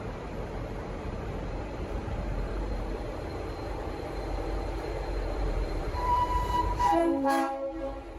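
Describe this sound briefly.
V/Line N class diesel-electric locomotive N472 running past at low speed with its diesel engine rumbling.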